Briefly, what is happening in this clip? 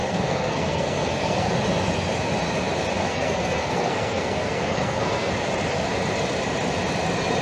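Freight train of open coal wagons rolling past close by: a steady, continuous noise of steel wheels running on the rails.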